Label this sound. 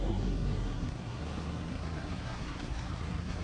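vehicle engine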